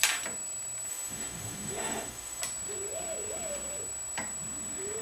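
One sharp click about a third of half a second in, then two lighter clicks, as hands work the rack-and-pinion drive plate and carriage of a CNC router axis. Behind them, a low wavering sound slides up and down in pitch.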